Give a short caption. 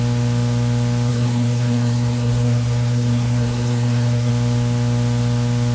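Steady electrical hum with hiss on an open commentary audio line, unchanging throughout with no other sound.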